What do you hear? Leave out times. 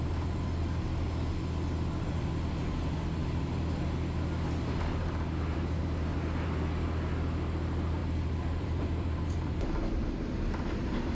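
Diesel railcar heard from inside the cabin, running with a steady low engine drone.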